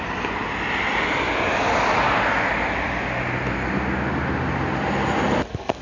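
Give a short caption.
Vehicles passing on a wet road.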